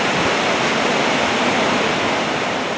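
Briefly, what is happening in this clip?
A tall waterfall plunging into its pool: a steady, even rush of falling water.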